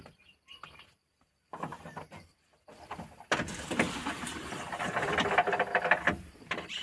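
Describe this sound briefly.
A new plastic door trim panel on a Maruti 800 door being worked into place by hand.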